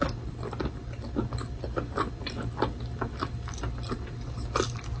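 A person chewing a bacon and grape jelly sandwich on toast: faint, irregular wet clicks and smacks of the mouth, one a little louder near the end.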